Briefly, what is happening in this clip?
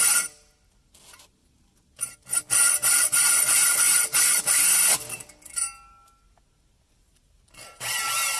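Hand saw cutting through a rubber tire sidewall in quick back-and-forth strokes. The sawing comes in four bouts with short pauses between them.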